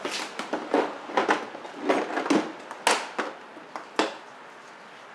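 Irregular clicks, knocks and rustling of tools or parts being handled, about a dozen sharp knocks spread unevenly, the loudest a little past the middle.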